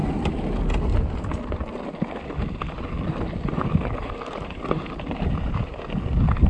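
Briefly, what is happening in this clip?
Trek Remedy mountain bike being ridden on a dirt trail: tyre noise with scattered clicks and rattles.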